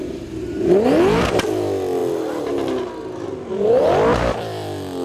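A car's engine revved hard twice while driving off, each rev climbing quickly in pitch and then falling away as it drops back. The first rev ends with a sharp crack.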